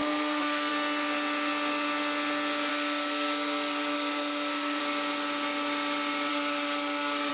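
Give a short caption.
Marlin electric boat pump inflating a PVC inflatable boat's compartment.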